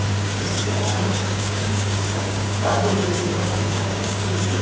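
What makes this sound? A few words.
marker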